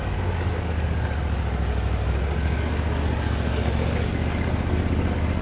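Engine of a Wood-Mizer LT40 band sawmill running steadily. The high hiss of the blade cutting stops about a third of half a second in as the blade clears the log, leaving the engine hum while the saw head travels back along the track.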